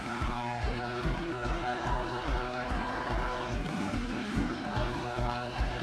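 Extreme Flight 91-inch Laser EXP radio-controlled aerobatic plane's engine and propeller running steadily in flight. The pitch bends up and down about three and a half seconds in and again near the end as the plane manoeuvres.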